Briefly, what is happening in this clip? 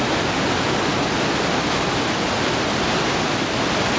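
The Rhine Falls, a large river waterfall, pouring over rocks in a loud, steady rush of water.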